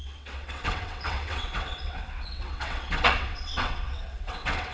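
Squash rally: the rubber ball knocking sharply off rackets and the court walls several times, with footsteps and brief rubber-soled shoe squeaks on the wooden floor.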